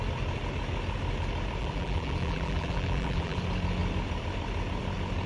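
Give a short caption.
A Toyota forklift's engine running at low revs under load, a little louder in spells, as its forks push a heavy log into place.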